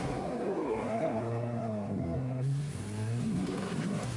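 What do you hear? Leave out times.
Pickup truck engines revving hard under off-road driving, the pitch climbing and dropping as the throttle is worked, in three short clips cut together.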